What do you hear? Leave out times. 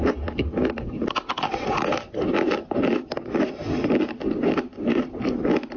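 Dry chalk being chewed and crunched close to the microphone, a dense run of rapid, gritty crunches.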